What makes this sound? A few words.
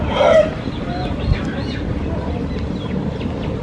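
chicken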